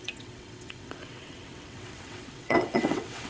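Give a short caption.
Lab glassware knocking and clinking on a benchtop as standards are poured from glass graduated cylinders into small glass beakers.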